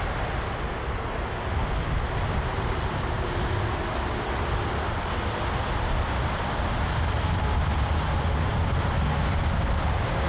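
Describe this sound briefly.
Steady road traffic noise from a busy city road, with a strong, uneven low rumble.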